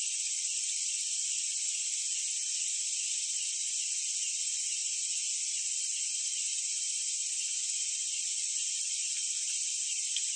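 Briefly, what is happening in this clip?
Chorus of night insects.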